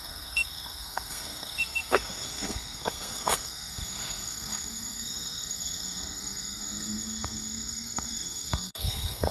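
Night insects chirping steadily in several high, unbroken tones, with scattered light clicks and knocks of gear being handled.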